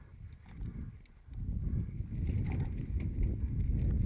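Mountain bike descending a dirt trail at speed, heard from a helmet camera: low wind rumble on the microphone and tyre noise over the dirt, with scattered rattling clicks from the bike. It grows louder about one and a half seconds in.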